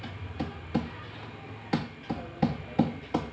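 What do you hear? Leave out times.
Slate pencil pieces crushed under a hand-held stone on a stone counter.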